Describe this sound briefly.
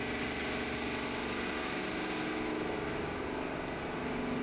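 WashTec SoftCare 2 Pro rollover car wash running its high-pressure stage: water hissing from the side and wheel high-pressure nozzles over a steady hum from the machine's pump and drive motors.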